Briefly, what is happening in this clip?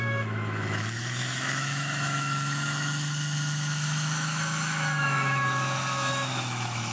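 Antique tractor engine running steadily.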